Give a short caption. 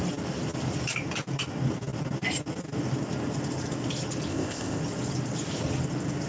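Sliced beef and celtuce simmering in liquid under a glass lid in a steel wok on a gas burner: a steady bubbling hiss with scattered small pops and crackles.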